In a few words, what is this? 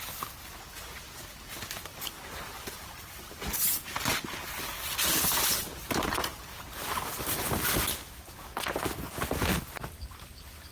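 water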